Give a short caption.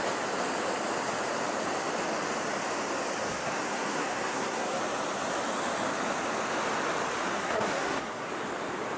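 Waterfall rushing steadily over rocks into a pool.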